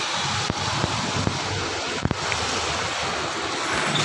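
A steady rushing noise, like wind on the microphone, with a few sharp knocks as a wooden-framed sofa is lifted and tipped onto its back.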